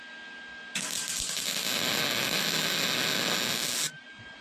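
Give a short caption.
Lincoln Easy-MIG 140 welder's cooling fan running with a steady whine.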